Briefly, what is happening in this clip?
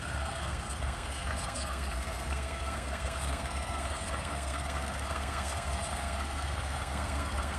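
Mitsubishi BD2G crawler bulldozer's diesel engine running steadily, with a continuous rapid clatter from its steel tracks.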